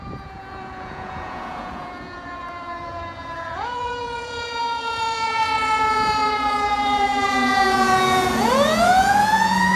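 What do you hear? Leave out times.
Fire engine siren wailing.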